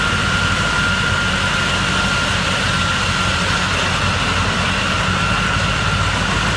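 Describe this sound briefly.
Small farm tractor's diesel engine running steadily while it pulls a mini round baler through cut grass, with a steady high whine alongside.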